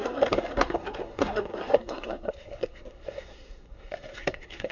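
Handling noise as a cardboard packaging insert is lifted out of a plastic carry case: irregular rustling and scraping with many small clicks and knocks.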